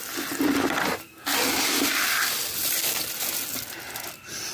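Barley grain rustling and shifting as hands scoop and stir it in a plastic bucket, with a sharp tap about a second in.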